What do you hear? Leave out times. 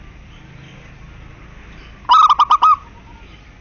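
Zebra dove (perkutut) cooing.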